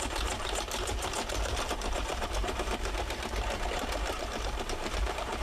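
Sentro 22-needle circular knitting machine cranked by hand, its needles clicking rapidly and evenly as it knits yarn, running on a newly installed replacement gear and handle assembly.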